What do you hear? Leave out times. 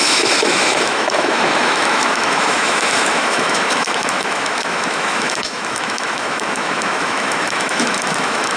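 Wood campfire crackling, with sharp pops from the burning wood scattered over a steady hiss.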